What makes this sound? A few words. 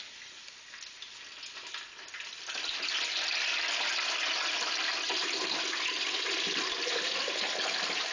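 frying oil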